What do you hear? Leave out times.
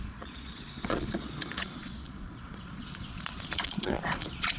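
Irregular clicks, knocks and rustles of hands working long-nose pliers to unhook a small bass, with fishing gear bumping on the plastic kayak hull.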